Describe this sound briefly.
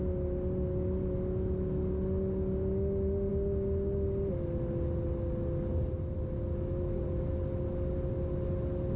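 Twin-turbo Audi R8 V10 engine accelerating hard, heard from inside the cabin.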